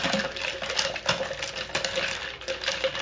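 Ice cubes clinking and rattling against the inside of a glass pitcher as a long stirrer swirls a wine cooler, a quick, steady run of many small clicks.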